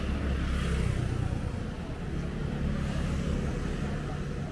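A motor vehicle's engine running, a steady low rumble over street background noise.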